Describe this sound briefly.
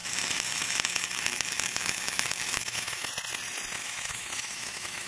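Stick-welding arc crackling and sizzling steadily as a steel grouser bar is welded onto a crawler's steel track pad.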